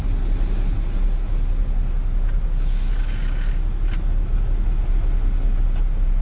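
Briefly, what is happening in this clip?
Semi truck's diesel engine idling, heard from inside the cab as a steady low rumble.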